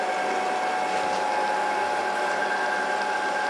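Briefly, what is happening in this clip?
Milling machine running.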